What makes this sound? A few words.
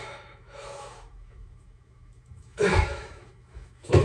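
breathing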